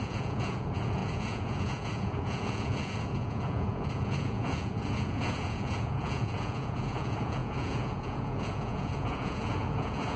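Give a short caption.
Scania K320UA articulated bus heard from inside the passenger cabin while under way: its DC09 five-cylinder diesel runs steadily, and a faint whine from the hub-reduction rear axle rises and falls in pitch with road speed.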